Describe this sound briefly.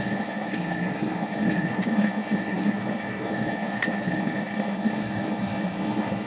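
Steady low mechanical hum, with three sharp clicks spread across it.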